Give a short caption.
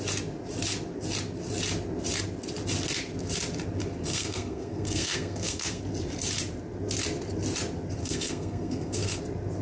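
Scallions being cut with a kitchen knife.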